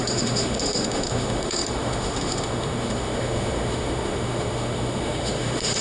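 Baitcasting reel being cranked with a fast, high clicking whir. A sharp click comes a little over a second in, then the reel falls silent as it is cast. Another sharp click comes about five and a half seconds in, and the whir of cranking starts again, all over a steady low background rush.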